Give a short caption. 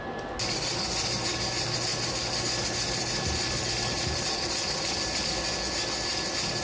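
Induction cooktop beeping as its touch panel is pressed over a steady fan hum.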